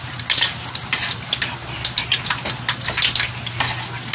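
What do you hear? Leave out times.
Squash fritters deep-frying in hot oil: a steady sizzle with dense, irregular crackling and popping, while tongs prod and turn the fritters in the pan. A steady low hum runs underneath.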